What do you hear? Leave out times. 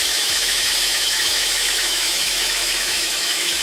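Bathtub faucet running at full flow, water pouring into a filling tub with a steady rushing splash.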